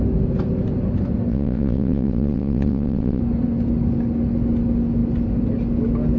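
Steady cabin noise of an Airbus A321neo rolling along the runway after landing: an even engine and rolling rumble, with a steady low drone coming in about a second in.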